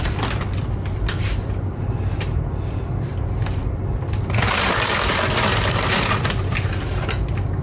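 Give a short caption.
A bag of shredded nori crinkling as hands take nori from it.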